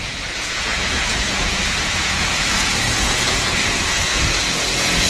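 Street ambience: cars passing on the road under gusting wind, with a steady rush and low rumble. A few low thumps come near the end.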